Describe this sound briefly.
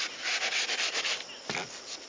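Steady high-pitched insect chorus, with irregular bursts of rapid clicking and scraping from hand work breaking in several times.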